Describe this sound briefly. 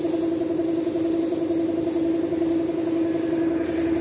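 Gravity-feed paint spray gun hissing in short bursts as the trigger is pulled and released, over the steady hum of an air compressor running.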